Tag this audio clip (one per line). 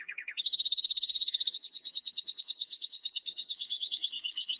bird
cage
canary
field-recording
metal
singing-bird
tweet